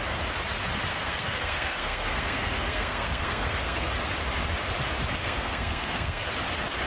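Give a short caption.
Rain falling steadily in a dense, even hiss.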